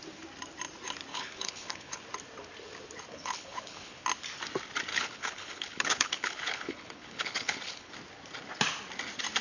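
A knife and then a hatchet blade shaving and knocking at a thin green bamboo stick, a run of sharp taps and cracks, the loudest a little past the middle and near the end.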